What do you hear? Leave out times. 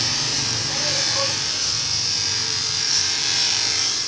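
Small bench grinder running steadily, its wheel grinding and polishing a kukri's wooden handle and metal bolster, a motor hum under a high hiss of abrasion.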